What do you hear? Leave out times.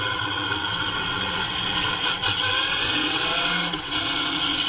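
Kawasaki Z750 motorcycle's inline-four engine running while riding.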